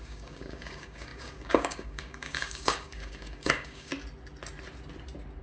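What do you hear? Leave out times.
Plastic blister packaging of a carded Hot Wheels car crinkling and crackling as it is handled.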